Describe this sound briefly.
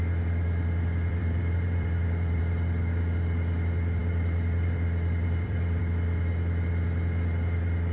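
Steady drone of a Piper PA46 Malibu's piston engine and propeller heard in the cockpit during a climb.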